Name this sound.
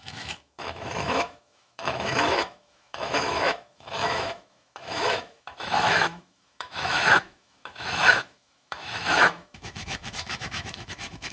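file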